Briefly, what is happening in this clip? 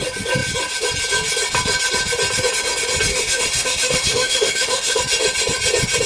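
Power wire brush scouring rust off a cast iron Dutch oven.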